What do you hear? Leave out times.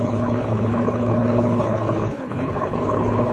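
JCB 3DX backhoe loader's four-cylinder diesel engine running under load while the machine drives and works its front loader, the engine note stepping up and down with the throttle, with a few short clanks.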